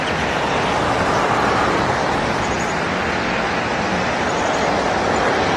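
Steady outdoor rushing noise with faint, high bird chirps over it: a short run of notes right at the start, then two quick runs of about four high ticks near the middle.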